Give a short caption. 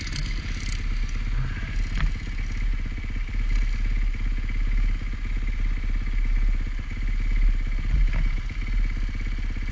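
Dirt bike engine running steadily as the bike is ridden over a motocross track, with a heavy low rumble throughout.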